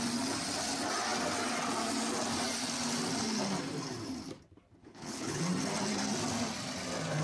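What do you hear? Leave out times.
Kitbuilt OO gauge white-metal 0-6-0 tank locomotive on a Tri-ang X04 motor chassis running round the track: a steady whirring motor, its pitch sliding up and down with speed.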